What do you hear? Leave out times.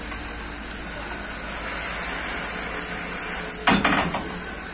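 Wooden spatula knocking and scraping against a frying pan as a thin flatbread cooks on a gas stove.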